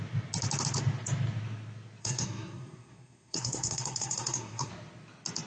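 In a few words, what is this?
computer mouse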